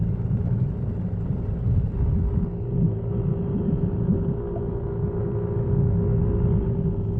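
Small boat's motor running steadily, a constant hum over low rumble, with wind buffeting the microphone.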